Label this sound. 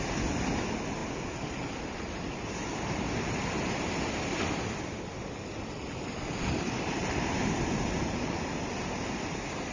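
ocean waves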